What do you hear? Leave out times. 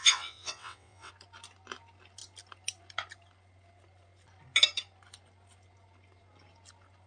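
Metal spoons and forks clinking and scraping against a nonstick frying pan as fried rice is scooped out, in scattered sharp clicks, with a steady low hum underneath.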